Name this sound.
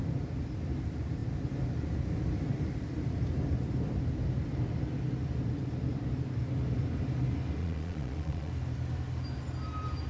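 train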